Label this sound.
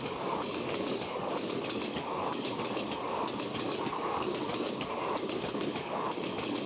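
passing train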